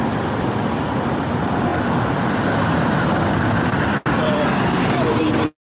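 Steady road-traffic noise from a city street, with faint voices in the second half. The sound drops out for an instant about three and a half seconds in and again just before the end.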